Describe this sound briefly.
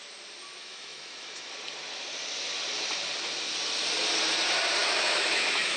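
Rurtalbahn diesel railcar VT 212 passing over a level crossing.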